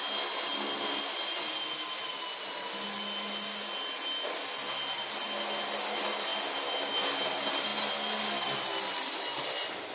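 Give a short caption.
Small electric MT200 RC helicopter's motor and rotors whining steadily in flight, the pitch wavering slightly.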